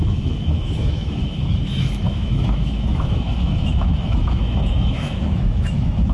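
A modern CAF-built low-floor tram passing close by on street track: a steady low rumble with a high steady tone above it that fades in the second half as the tram moves away, and a few light clicks.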